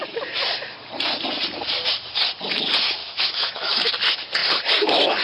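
Two dogs wrestling and tugging at a toy: a rough, irregular scuffling and rubbing noise in quick bursts.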